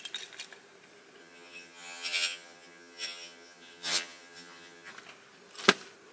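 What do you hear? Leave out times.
Handling noises: scattered clicks and clinks of small stones and hard pieces.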